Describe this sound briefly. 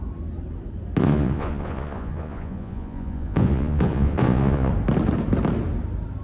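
Aerial fireworks shells bursting overhead.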